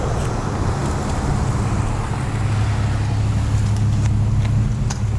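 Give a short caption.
Magic Mobility Frontier V6 power chair driving.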